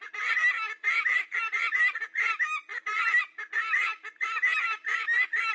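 Helmeted guinea fowl calling: a rapid, unbroken run of short repeated cackling calls, about three a second.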